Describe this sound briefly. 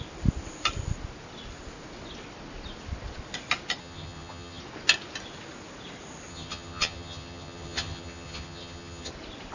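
Outdoor summer ambience: a steady high insect drone with a string of short high chirps.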